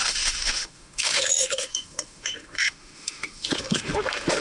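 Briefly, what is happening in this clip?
Water splashing and pouring in a glass mason jar as it is rinsed out.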